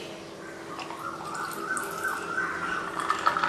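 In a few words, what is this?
pouring liquid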